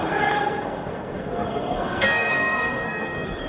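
Boxing ring bell struck once about two seconds in, ringing out with several tones and fading: the signal that round three is starting.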